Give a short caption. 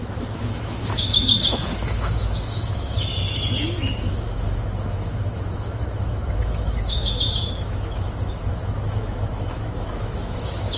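Small birds chirping and calling again and again over a steady low hum.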